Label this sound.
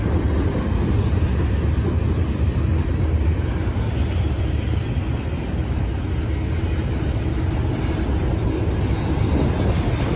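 freight train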